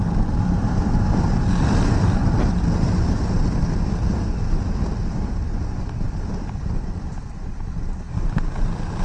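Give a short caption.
Honda Africa Twin 1000's parallel-twin engine running steadily as the motorcycle rides along, with wind noise on the microphone.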